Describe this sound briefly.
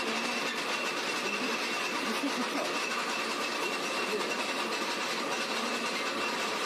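Metal-turning lathe running steadily with a steel shaft spinning in it: even machine noise with a steady whine over it.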